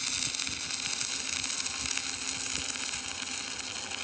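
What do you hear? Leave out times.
Stick-welding arc of a 3/32-inch 7014 electrode burning on steel plate.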